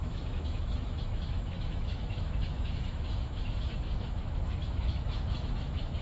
Daan Forest Park, 大安區 Taipei City - Bird calls
Bird calls, Frogs chirping, in the park